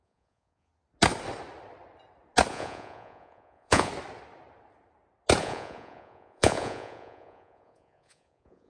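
Shotgun firing five shots, spaced about a second to a second and a half apart, each with a ringing tail that fades over about a second. A few faint clicks follow near the end.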